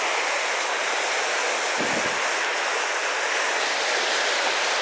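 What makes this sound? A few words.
waterfall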